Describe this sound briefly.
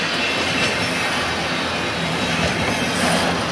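BNSF diesel freight train passing close by.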